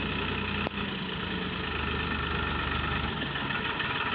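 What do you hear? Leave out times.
Farmtrac 45 EPI tractor's diesel engine running steadily under load as it pulls a loaded trolley, its note shifting a few times as the throttle changes.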